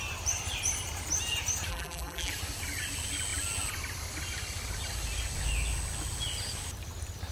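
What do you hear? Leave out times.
Outdoor ambience of many birds chirping and calling, over a steady high-pitched insect trill and a low steady hum. The background shifts abruptly a few times.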